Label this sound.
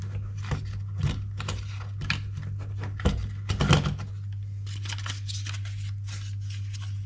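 electric screwdriver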